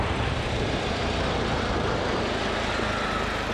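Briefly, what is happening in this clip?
Arctic Cat ATV engine running as the quad rides along a gravel trail, under a steady rush of wind and tyre noise. The engine's pitched note comes up more strongly several times as the rider accelerates.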